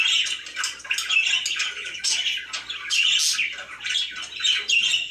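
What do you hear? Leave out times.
Several pet budgerigars chattering without a break: a dense run of short, high chirps and squawks.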